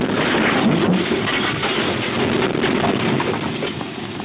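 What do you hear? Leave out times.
Head-on collision of two locomotives heard from inside the cab.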